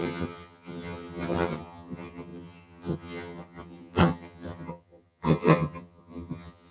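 Irregular rustling with scattered clicks and knocks, like gear being handled. The sound drops out briefly about five seconds in.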